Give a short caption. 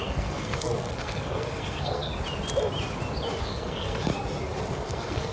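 Birds singing from the trees in short warbling phrases, a few times over, faint against a low steady rumble.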